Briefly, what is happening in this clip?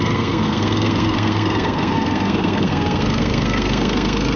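Tinger Dog Pro motor-dog's 13.5 hp four-stroke Briggs & Stratton engine running steadily while driving.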